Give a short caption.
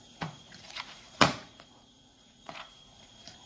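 Bread dough kneaded by hand in a plastic bowl and on a plastic cutting board: scattered, irregular knocks and thumps of hands and dough against the plastic.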